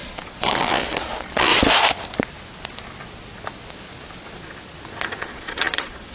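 Russian dwarf hamster scrabbling in wood-shaving bedding: two bursts of rustling about one and two seconds in, then scattered light crackles and clicks.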